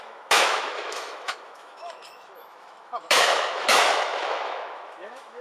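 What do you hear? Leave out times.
Shotgun shots at a clay shoot: about a dozen sharp reports at irregular intervals, some louder than others, each trailing off in a long echo.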